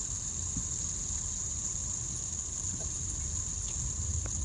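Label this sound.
fidget spinner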